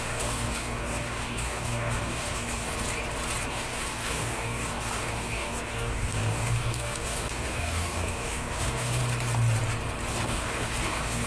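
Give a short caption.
A steady low hum with a faint hiss, broken by a few faint clicks.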